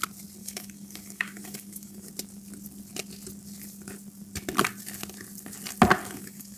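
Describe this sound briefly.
Hands crushing and crumbling balls of gym chalk in a heap of chalk powder: soft powdery crunching with scattered sharp cracks.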